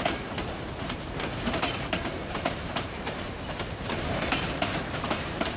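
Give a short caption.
Freight train wagons rolling past close by, their steel wheels clacking over the rail joints in a steady, continuous clatter over a rumbling hiss.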